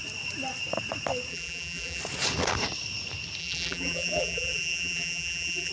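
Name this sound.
insect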